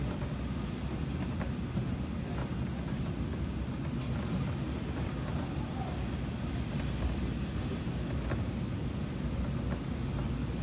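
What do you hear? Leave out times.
KiHa 40 series diesel railcar running, heard inside the passenger cabin: a steady low rumble of engine and wheels on the rails, with a few faint clicks.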